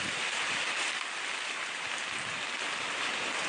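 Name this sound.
rain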